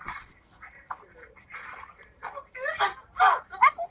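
A voice making wordless yelps and squealing cries that bend up and down in pitch, loudest in the last second or so, after some short scuffling noises early on.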